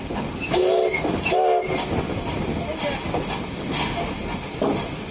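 Steam locomotive whistle giving two short blasts about half a second in, several tones sounding together, over the steady rumble and hiss of the locomotive heard from inside its cab.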